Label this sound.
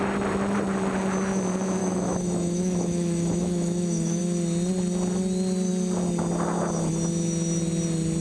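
drone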